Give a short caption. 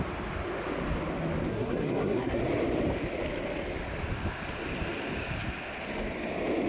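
Wind rushing over a pole-held action camera's microphone, with longboard skateboard wheels rolling over asphalt, a steady rumbling rush.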